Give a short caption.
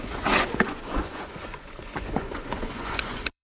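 Mountain bike rolling over a dirt trail: uneven tyre and trail noise with scattered clicks and knocks from the bike.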